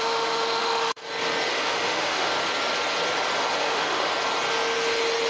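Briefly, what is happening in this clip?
Canister vacuum cleaner running steadily: a constant rush of air with a steady motor whine.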